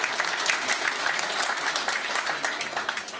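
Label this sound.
applause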